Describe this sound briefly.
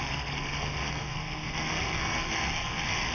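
Sport motorcycle engine running at road speed.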